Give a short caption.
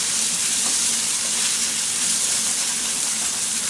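Chopped onions sizzling steadily in oil in a stainless-steel frying pan, stirred with a wooden spatula that scrapes and taps the pan now and then. The onions are well softened, with oil starting to separate from them.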